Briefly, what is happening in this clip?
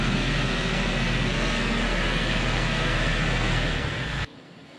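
Kioti DK5310 compact tractor's diesel engine running steadily as the tractor drives forward.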